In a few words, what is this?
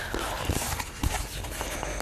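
fingernail tapping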